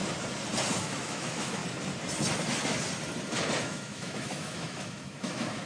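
Train cars rolling past close by, with clattering knocks from the wheels and cars. The sound fades over the last few seconds as the end of the train goes by and moves away.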